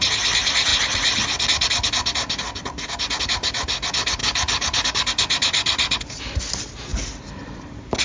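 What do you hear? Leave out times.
Black felt-tip marker scribbling back and forth on paper to fill in solid black areas of a drawing.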